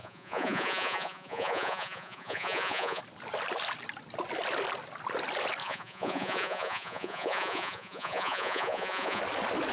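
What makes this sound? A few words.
water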